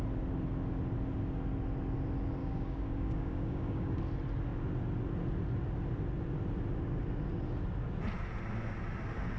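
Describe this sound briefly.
Acura TL SH-AWD's 3.7-litre V6, with a J-pipe and Borla mufflers, heard from inside the cabin under hard acceleration. Its pitch climbs slowly through each gear and drops at the upshifts, over road and wind noise.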